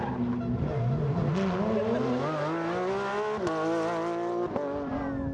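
Porsche 911 GT3 rally car's flat-six engine under hard acceleration out of a corner, with tyre noise as the car slides. The engine note dips, then climbs for several seconds, drops sharply about three and a half seconds in at an upshift, and holds steady after.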